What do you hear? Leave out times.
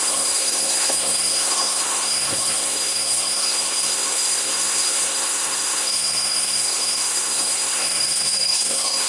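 Electric pesticide spraying machine running steadily.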